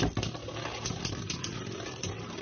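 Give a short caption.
Beyblade Burst spinning tops in a plastic stadium: a steady faint hum from a single top spinning.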